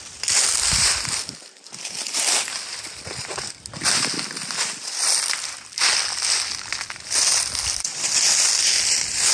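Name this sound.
footsteps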